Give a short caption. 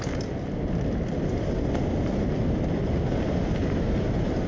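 Heavy wind buffeting a bike-mounted camera's microphone during a fast mountain-bike descent, with the rumble and rattle of tyres over a rough gravel track.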